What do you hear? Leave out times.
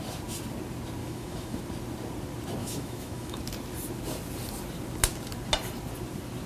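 Pen scratching on paper in short strokes as notes are written, over a steady room hum.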